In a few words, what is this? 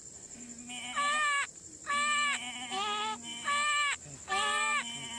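sheep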